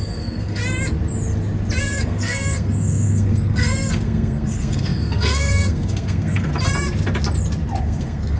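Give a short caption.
Common marmosets calling: scattered short, high-pitched chirps.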